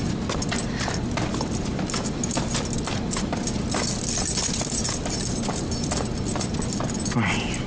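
A bunch of metal keys jangling as they are carried, a run of small bright clinks that is busiest about halfway through. A brief falling sound comes near the end.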